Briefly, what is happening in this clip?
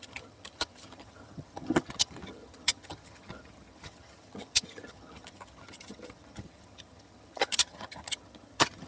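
Plastic laptop battery case being cut and pried apart along its seam with a knife: a long run of sharp, irregular clicks and cracks, with short scrapes of the blade.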